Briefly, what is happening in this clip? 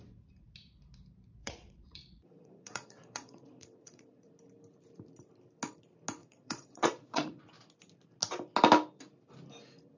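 Needle-nose pliers and a small hand tool clicking and scraping against the steel frame of a small transformer as its metal parts are pried off.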